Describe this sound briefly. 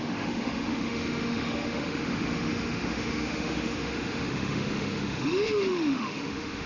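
Heavy armored vehicle's engine revving up and down as it strains to drive out of deep mud. Men's voices are heard in the background.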